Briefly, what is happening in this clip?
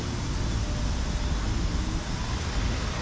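Street traffic: a steady low rumble of engines and tyres.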